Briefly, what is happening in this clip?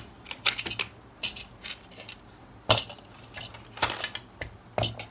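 Hands handling the parts of a 1:24 Maisto Ferrari Enzo die-cast model kit: scattered clicks and taps of hard plastic and metal pieces set down on the mat, with denser crinkling of clear plastic packaging, such as the wheel blister tray, in the latter part.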